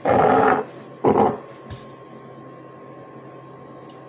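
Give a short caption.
A glass rum bottle being handled on a stone counter.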